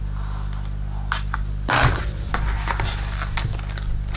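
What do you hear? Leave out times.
Decal sheet and its plastic bag handled by hand.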